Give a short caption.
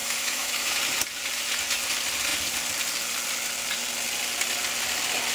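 Lionel toy trains running on metal track.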